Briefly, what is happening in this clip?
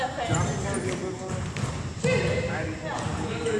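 Basketballs bouncing on a hardwood gym floor in a large hall, with repeated sharp bounces under the indistinct chatter of many players.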